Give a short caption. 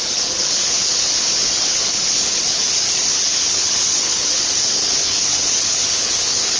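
Gravity-feed paint spray gun hissing steadily as compressed air atomises paint.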